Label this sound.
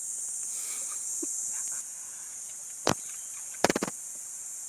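insects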